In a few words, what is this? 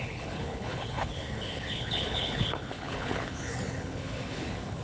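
bird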